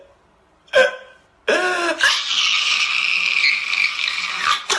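A man crying loudly: a sharp catching sob about a second in, then a long high wail lasting about three seconds.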